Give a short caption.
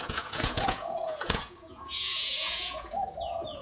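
Caged doves cooing in short low calls, repeated several times.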